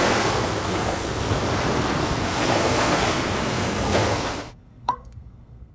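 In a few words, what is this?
water splash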